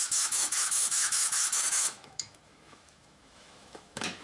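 Compressed-air blow gun blowing dust out of a car's front brake caliper: a loud, high hiss lasting about two seconds that flutters rapidly, then stops. A few light clicks follow near the end.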